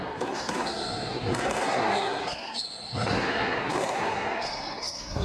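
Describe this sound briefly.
Squash rally: the ball knocking off rackets and the court walls again and again, with shoes squeaking on the wooden court floor.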